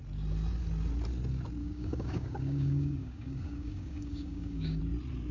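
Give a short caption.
Off-road Jeep engines running at crawling speed, revving up and down in spurts as they work over rock obstacles.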